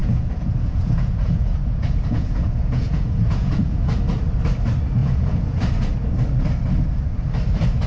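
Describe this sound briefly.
R62A subway train running along the track, heard from inside the car: a steady low rumble with wheels clicking irregularly over rail joints.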